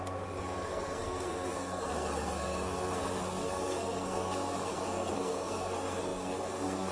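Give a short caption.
Kobalt 80V battery-powered self-propelled lawn mower running while cutting grass: a steady motor hum with a constant thin high whine, handling the grass with ease.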